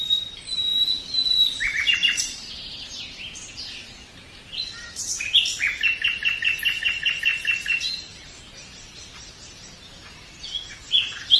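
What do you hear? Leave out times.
Small songbirds singing.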